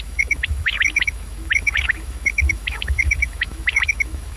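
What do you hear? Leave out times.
Recorded common quail calls played as a lure.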